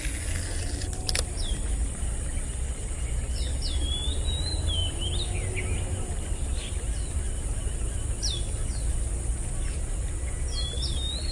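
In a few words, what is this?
birds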